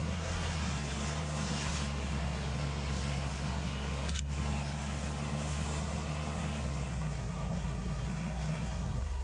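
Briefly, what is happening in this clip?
Polaris off-road buggy's engine running under load as it drives through mud, its revs dropping and climbing back up several times.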